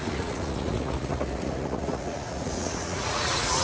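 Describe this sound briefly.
A line of cars passing one after another, each engine's pitch rising as it accelerates away, with a deep low rumble that swells and fades as each car goes by.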